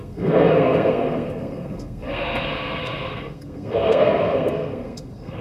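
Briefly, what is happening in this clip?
Heavy, slow human breathing.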